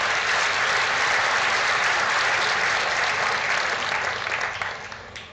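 Audience applauding, loudest through the middle and dying away about four and a half seconds in.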